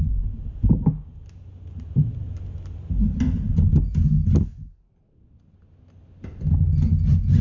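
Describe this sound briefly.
Cordless electric screwdriver running in short bursts to drive the screws holding a graphics card's bracket into a steel PC case, mixed with clicks and knocks of parts being handled.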